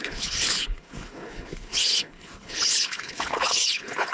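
A small hooked brook trout splashing at the water's surface as it is brought to shore, in several short bursts with light ticking between.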